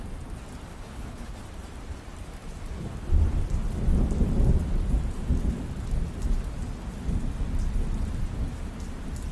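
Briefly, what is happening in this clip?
Thunderstorm: steady rain with rolling thunder.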